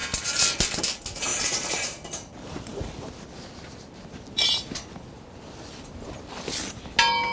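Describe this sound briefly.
A steel bandsaw blade, 1.5 inches wide, being worked over the bare steel wheels of a homemade bandsaw mill: irregular metal scraping and knocking.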